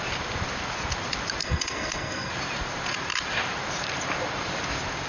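Folding knife blade shaving a peeled wooden stick to cut a V-notch: faint, short scrapes and clicks of the blade biting the wood, a cluster about one and a half seconds in and another about a second and a half later.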